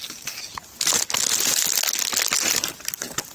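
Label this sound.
crinkling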